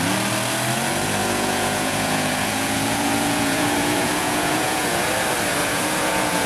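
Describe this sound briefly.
Modified pulling tractor's engines at full throttle.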